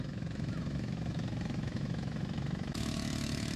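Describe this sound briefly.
ATV engine running close by, mostly at a steady low idle.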